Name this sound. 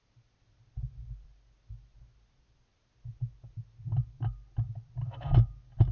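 shotgun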